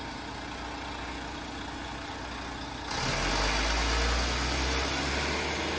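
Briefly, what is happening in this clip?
Articulated diesel city bus pulling away from a stop.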